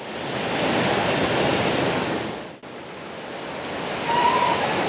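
Ocean surf breaking and washing over shore rocks, heard as a steady rush that is cut off sharply about three seconds in and then resumes. A short, faint call rises above it a little after four seconds.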